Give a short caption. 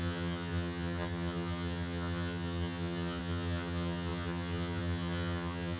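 Light aircraft's piston engine and propeller droning at a steady pitch, heard from inside the cockpit in level flight.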